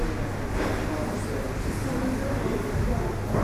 район Прокопьевский, Кемеровская область, Россия - Aeroport in Novokuznetsk
Announcement in aeroport in Novokuznetsk (Western Siberia)
Кемеровская область, Сибирский федеральный округ, Российская Федерация